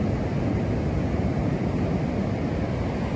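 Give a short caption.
Surf washing up the beach, with wind buffeting the microphone: a steady rushing noise.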